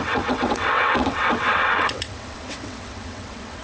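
Static hiss from a Cobra 148GTL CB radio's speaker, broken up by short clicks as the channel selector is turned. The hiss cuts off with a click about two seconds in.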